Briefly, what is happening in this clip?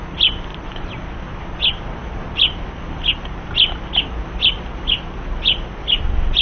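House sparrow chirping.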